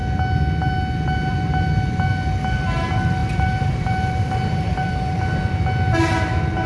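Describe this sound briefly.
KRL electric commuter train passing a level crossing.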